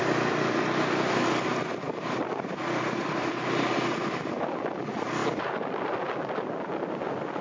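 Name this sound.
wind and wheels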